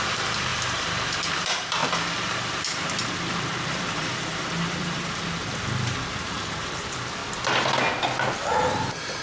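Whole chicken sizzling in an electric skillet, a steady hiss of fat and juices. A few sharp clicks early on and a loud cluster of metal clacks about seven and a half seconds in, as metal tongs grip the chicken and turn it over against the pan.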